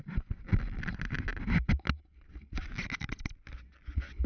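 Handling noise on a mounted action camera: a hand rubbing, scraping and knocking against the camera and its mount, a close series of sharp knocks and scrapes, with a low steady rumble underneath in the second half.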